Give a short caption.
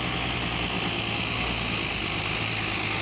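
Turbocharged 640-cubic-inch diesel of a John Deere 6030 Pro Farm pulling tractor running flat out under load while dragging the weight sled, loud with a strong high-pitched turbo whine.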